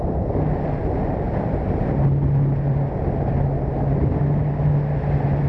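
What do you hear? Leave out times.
Sport motorcycle engine running under way, its pitch stepping up and down as the speed changes, under heavy wind noise on the microphone.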